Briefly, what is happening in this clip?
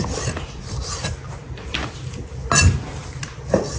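A knife cutting raw lamb on a wooden chopping board, the blade knocking the board at an irregular pace.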